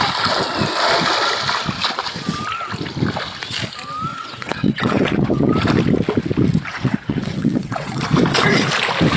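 Legs wading and splashing through shallow river water while a fish spear is jabbed down into it. The splashing comes in uneven bursts and is loudest from about five seconds in and again near the end.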